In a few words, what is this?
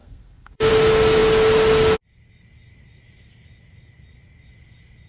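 crickets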